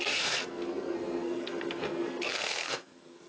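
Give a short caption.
Hand ratchet backing out the alternator chain tensioner bolts on a motorcycle crankcase.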